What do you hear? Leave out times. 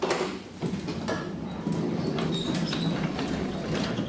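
Elevator doors opening.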